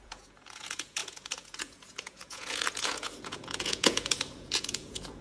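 Clear plastic dome lid being pressed down onto a plastic cup, crinkling and clicking as it snaps on around the rim, with the sharpest click about three and a half seconds in.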